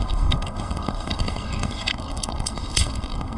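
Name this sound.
knock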